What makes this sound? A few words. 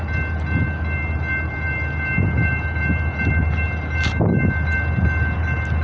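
train horn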